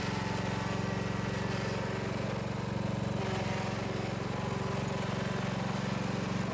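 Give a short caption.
Riding lawn tractor engine running steadily under load, pulling a trailer of logs.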